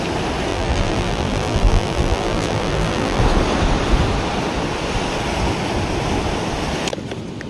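Surf breaking and washing on a shingle beach, with wind gusting on the microphone. The sound drops away suddenly about seven seconds in.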